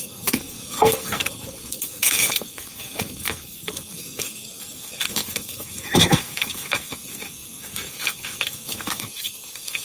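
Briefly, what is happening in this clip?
Scattered light knocks, taps and rustles of sticks and bamboo pieces being handled and set down on a dirt floor, with a few sharper knocks spread through.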